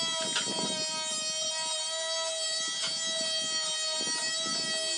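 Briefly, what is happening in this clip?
Electric orbital sander running with a steady high whine as it sands plywood shelf panels.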